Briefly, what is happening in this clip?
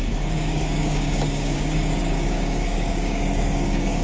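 Fishing boat's engine and deck machinery running with a steady hum.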